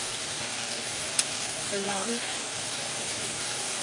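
Pork chops frying in hot oil in a skillet, a steady sizzle, with one sharp click about one and a half seconds in.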